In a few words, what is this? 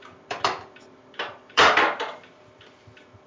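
mantel clock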